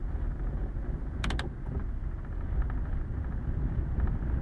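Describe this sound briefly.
Quest velomobile rolling on a wet road, heard from inside its closed hood: a steady low rumble of wheels and wind that grows louder as it gathers speed.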